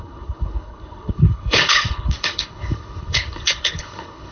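Air gun shot: one sharp crack about one and a half seconds in, a second sharp report a split second after it, then several lighter clicks.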